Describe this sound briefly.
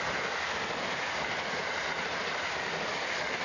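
A limited express Shirasagi electric train passes at speed.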